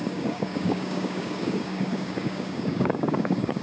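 Motor boat's engine running steadily, with wind buffeting the microphone. A brief cluster of sharp clicks comes about three seconds in.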